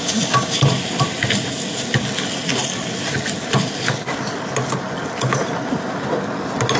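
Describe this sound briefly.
Butter, sugar and honey melting together in a saucepan on the heat, sizzling steadily while a spoon stirs, with frequent small clicks of the spoon against the pan.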